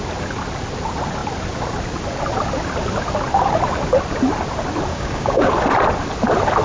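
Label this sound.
stream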